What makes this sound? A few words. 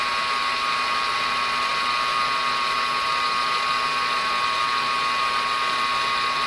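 milling machine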